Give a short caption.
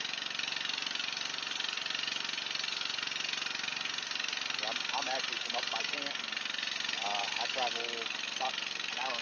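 Several modified garden tractor engines running steadily at idle in a staging line, a constant loud mechanical drone with no revving. People talk nearby over the engines.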